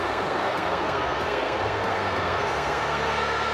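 Large stadium crowd making a steady roar of noise during the penalty, with a low steady hum underneath from about two and a half seconds in.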